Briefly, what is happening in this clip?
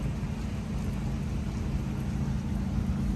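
Heavy rain falling steadily on a flooded street, a constant hiss of drops.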